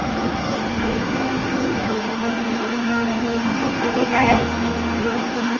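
Electric mixer whisking egg whites with sugar into meringue, a steady motor whir with the whisk churning in the bowl; it switches off just before the end.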